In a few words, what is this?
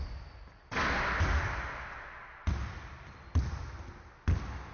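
basketball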